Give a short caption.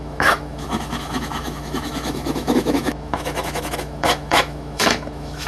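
Graphite pencil scratching on paper in quick drawing strokes.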